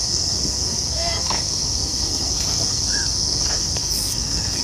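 Steady high-pitched drone of insects, with a few short rising-and-falling chirping calls about a second in and again near the middle.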